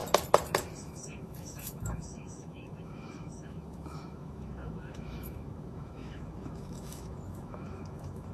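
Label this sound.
paper peeling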